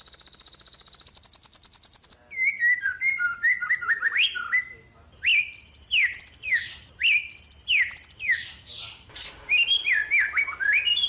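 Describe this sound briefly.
Murai batu (shama) singing loud and full: a rapid, high rattling trill.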